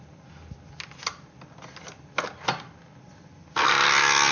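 A few plastic clicks and knocks as a coffee capsule goes into a Nespresso capsule machine and the head is closed, then, a bit before the end, the machine's pump starts with a sudden loud, steady buzz as it begins brewing.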